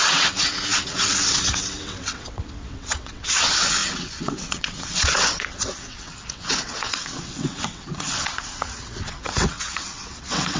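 Yellow A5 copy paper being folded and pressed into creases by hand on a tabletop: irregular rustles and crinkles with sharp little clicks as the fingers run along the folds.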